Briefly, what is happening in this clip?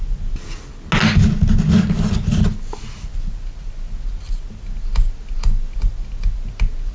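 Hands working with small hobby tools and model parts on a workbench.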